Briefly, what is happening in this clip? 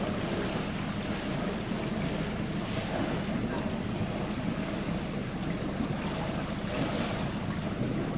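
Motor yacht under way at low speed: a steady engine hum with water rushing along the hull and wind on the microphone.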